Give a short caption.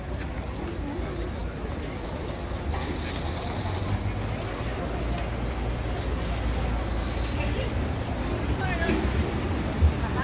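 Busy street ambience.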